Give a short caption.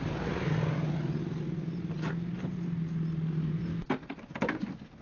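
Electric power tool cutting plywood in passes, its whine wavering up and down as the load changes.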